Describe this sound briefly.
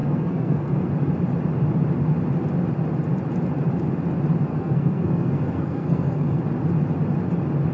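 Airliner cabin noise: a steady low rumble of jet engines and rushing air, heard from inside the cabin.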